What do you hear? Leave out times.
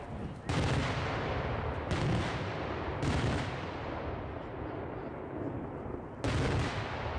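Daytime aerial firework shells bursting overhead: about six loud bangs.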